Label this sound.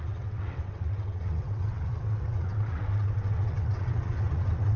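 race car engine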